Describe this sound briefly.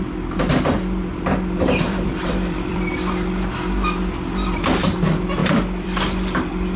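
Scattered knocks and clanks of metal parts being handled as a snowmobile's rail suspension is worked into its track.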